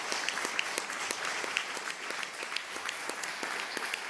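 Audience applause, with one nearby person's hand claps standing out sharply at a steady pace of about four a second.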